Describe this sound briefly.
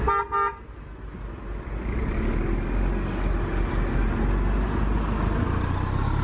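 MAZ-206 city bus running, heard from inside: a steady engine and road rumble.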